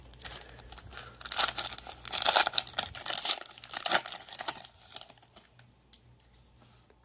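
Foil Yu-Gi-Oh! booster pack crinkling and tearing as it is ripped open by hand, in a run of crackly rustles that fades to faint handling about four and a half seconds in.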